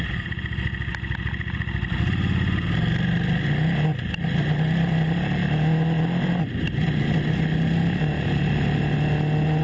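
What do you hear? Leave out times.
KTM 950 Adventure S's LC8 V-twin engine running while the bike rides along a dirt track.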